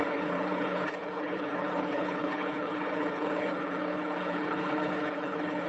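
Diesel engines of heavy forestry machines, a Ponsse harvester and a forwarder, running steadily with an even hum and no change in revs.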